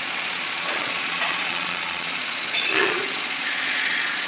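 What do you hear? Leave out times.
Electric-motor-driven wood lathe running while a long hand-held chisel cuts a large spinning wooden vessel: a steady hiss of the cut over the motor's low hum, with a few brief louder scrapes as the tool bites.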